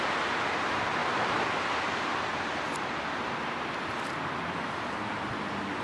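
Steady rushing noise of a professional kitchen's extraction ventilation, with a couple of faint ticks in the middle.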